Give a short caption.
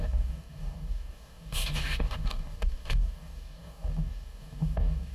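Wind rumbling on the camera's microphone.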